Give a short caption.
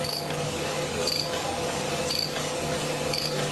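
Cylinder hone running with its finer stones in a bore of a Subaru EJ257 block under a torque plate, taking out the last thousandth.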